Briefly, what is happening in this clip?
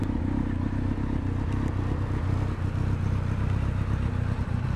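Yamaha XJR1300's air-cooled inline-four, breathing through an Akrapovič muffler, starts and settles at once into a steady idle.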